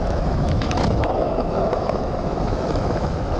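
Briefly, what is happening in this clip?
Skateboard wheels rolling over concrete: a steady, loud rumble with a few sharp clicks.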